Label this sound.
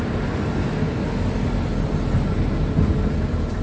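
kitten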